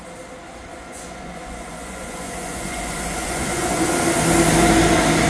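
A train approaching, growing steadily louder with a rumble and a steady mechanical hum, loudest about four and a half seconds in.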